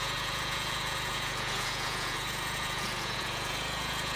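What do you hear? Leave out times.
Walk-behind lawn mower's gasoline engine running steadily, loud and close up.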